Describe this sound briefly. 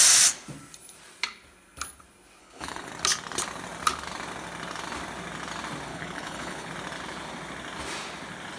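WIS PrepStar automatic weft-removal machine running steadily as it pulls weft yarns out of a forming fabric.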